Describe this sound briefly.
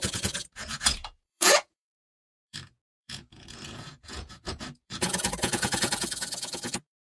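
Small junior hacksaw cutting brass stock clamped in a vise.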